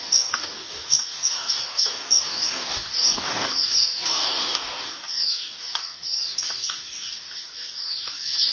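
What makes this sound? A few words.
birds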